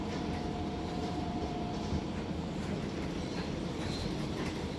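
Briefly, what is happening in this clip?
Mercedes-Benz OC500LE bus heard from inside the cabin while driving.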